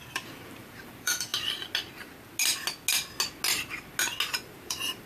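Metal spoon clinking and scraping against bowls while yogurt is scooped out and tapped off into the batter bowl: a few sharp clinks at first, then several a second from about halfway through.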